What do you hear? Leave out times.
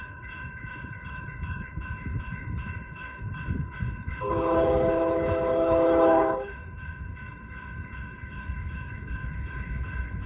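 A railroad crossing bell rings steadily at the grade crossing while an approaching freight train's locomotive air horn sounds a chord of several notes.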